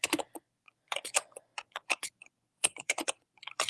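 Typing on a computer keyboard: quick runs of key clicks in short bursts separated by brief pauses.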